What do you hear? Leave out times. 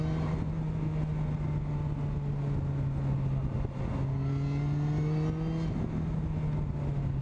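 2007 Lotus Exige S's supercharged 1.8-litre Toyota four-cylinder engine accelerating hard, heard from the open cockpit.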